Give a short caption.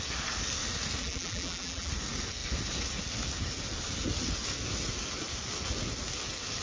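Onion pieces sizzling gently in a frying pan over a campfire.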